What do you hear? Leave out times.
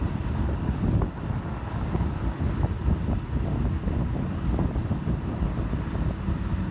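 A vehicle driving along a road, heard from on board: a steady low rumble of road and engine noise with a faint steady hum.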